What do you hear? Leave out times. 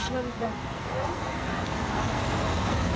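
Low, steady rumble of street traffic with faint voices talking over it.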